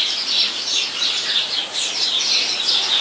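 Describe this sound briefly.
Small birds chirping and twittering in a continuous busy chorus of quick high notes.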